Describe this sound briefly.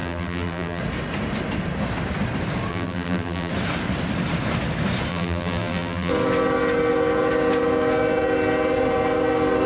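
Empty freight hoppers rolling past with steady wheel clatter over the rail joints.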